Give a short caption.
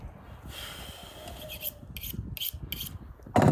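Raw beef hooves and their tray being handled on a wooden plank table: a few sharp knocks.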